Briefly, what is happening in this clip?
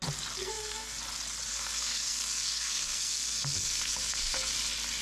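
Whole skin-on brook trout frying in bubbling butter in a pan: a steady sizzle, with a few light clicks of a basting spoon against the pan.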